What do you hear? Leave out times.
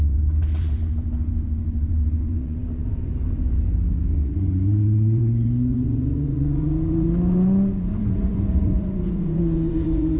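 VR6 engine of a Mk3 Volkswagen Golf heard from inside the cabin at low speed, with a steady low rumble. It gives two short blips of revs.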